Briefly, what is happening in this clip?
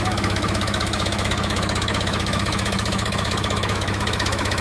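An engine idling steadily, with a rapid, even chugging pulse and no change in speed.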